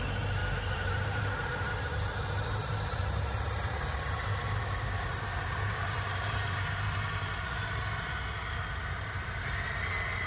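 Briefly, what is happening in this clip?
A vehicle running with a steady low rumble.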